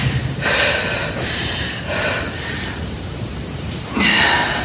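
A woman's hard breathing during a dumbbell workout: a few short, breathy exhales, the strongest near the end.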